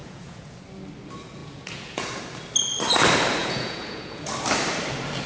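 Badminton rally: sharp racket hits on the shuttlecock, about four in the second half, each echoing in the gym, with a short sneaker squeak on the hardwood floor about three seconds in.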